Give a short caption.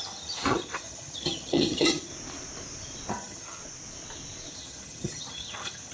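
Crickets chirring steadily in one continuous high-pitched drone. Scattered knocks and clatter from metal cooking pots and utensils come through it.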